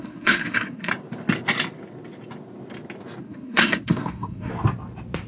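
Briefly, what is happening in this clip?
Plastic pry tools working the trim bezel off a GM rear-view mirror housing: irregular sharp plastic clicks and snaps as the bezel's clips pop loose and the housing is handled.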